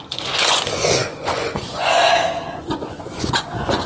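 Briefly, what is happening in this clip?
A series of short, noisy mouth and breathing sounds from someone eating spicy instant cup noodles, with several sharp clicks in between.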